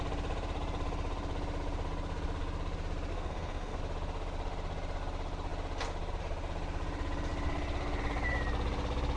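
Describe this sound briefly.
Hotpoint front-loading washing machine running mid-cycle: a steady low hum with a whirring drone.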